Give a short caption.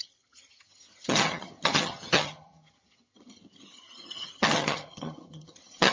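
Hollow fired clay bricks clinking and knocking against one another as they are lifted off a stack and set down, in irregular sharp knocks.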